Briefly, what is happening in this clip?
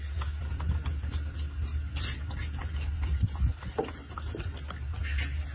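Golden snub-nosed monkey chewing lettuce: scattered short, crisp crunches and clicks over a steady low rumble.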